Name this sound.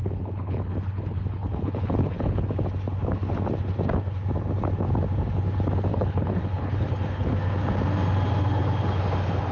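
train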